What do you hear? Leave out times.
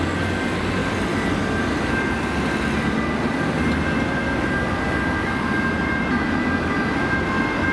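Ambulance sirens sounding steadily over road traffic as ambulances drive on an emergency run.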